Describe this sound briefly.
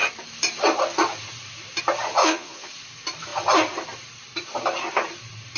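Metal spoon stirring vegetables in an aluminium pressure cooker, scraping and clinking against the pot at an irregular pace, over a faint sizzle of the vegetables frying in oil.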